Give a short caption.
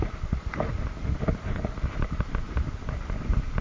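Mountain bike riding down a dirt forest trail: a low rumble of wind on the microphone, with scattered clicks and rattles from the bike jolting over the bumps.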